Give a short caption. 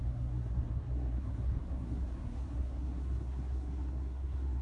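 Steady low drone of a car's engine and tyres at cruising speed, heard from inside the cabin.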